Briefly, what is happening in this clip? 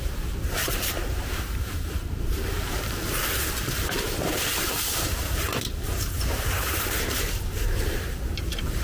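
Hand tools clicking, knocking and scraping against the rear handbrake shoes and hub of a car brake. Scattered sharp clicks.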